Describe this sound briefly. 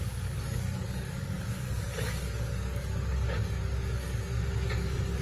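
Hitachi ZX110 excavator's diesel engine running with a steady low rumble, broken by a few sharp knocks.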